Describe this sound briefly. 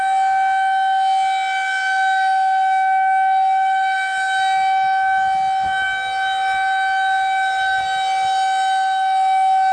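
Federal Signal 2001-130 rotating electromechanical siren sounding a steady alert tone, one unchanging pitch with strong overtones. The loudness shifts slightly as the horn turns.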